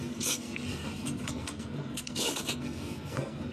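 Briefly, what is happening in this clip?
Close-miked eating sounds of meat being pulled off a cooked sheep's head by hand and eaten: repeated short wet smacks and sucking noises. A steady low hum runs underneath.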